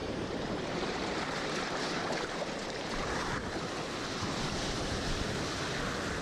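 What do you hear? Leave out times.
Ocean surf washing and breaking around a wading angler, with wind buffeting the microphone.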